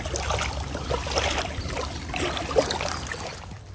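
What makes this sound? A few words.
lake water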